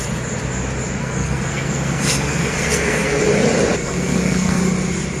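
Steady low hum over faint, even background noise, with a slight swell about two-thirds of the way through.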